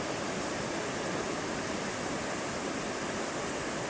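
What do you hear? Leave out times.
Ocean surf breaking on a beach: a steady roar of waves and whitewater.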